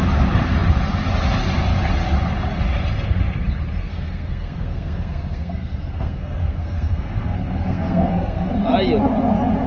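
Distant Mitsubishi Pajero engine running steadily as the 4x4 crawls off-road through tea bushes, heard as a low rumble. A person's voice is heard briefly near the end.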